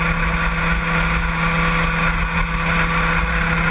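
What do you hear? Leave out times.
A vehicle's engine runs at one steady speed.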